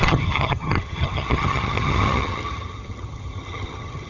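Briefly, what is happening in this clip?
Handling noise on a body-worn action camera: a few sharp knocks and scraping rustles as it is bumped and swung.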